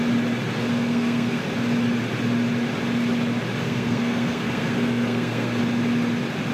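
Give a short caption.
Cabin drone of a Piper Seneca III's twin propeller engines in cruise on approach, a steady low hum with a slow, regular throbbing beat, the sign of the two engines turning at slightly different speeds.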